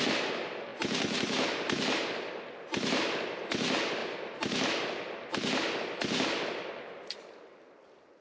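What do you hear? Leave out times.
Zastava M77-PS semi-automatic rifle in .308 (7.62 NATO) firing about sixteen shots, each a sharp report with a long echo trailing off.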